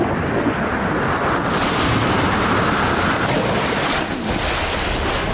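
Choppy sea water sloshing and splashing around a swimming dog and the man it is towing, with wind buffeting the microphone. Brief louder rushes of water come about two seconds and four and a half seconds in.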